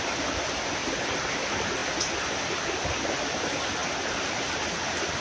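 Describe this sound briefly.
Tropical rain falling steadily: an even hiss with many scattered single drop impacts.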